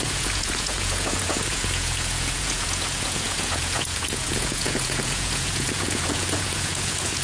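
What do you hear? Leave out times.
Steady rain, with many separate drops ticking through the even hiss.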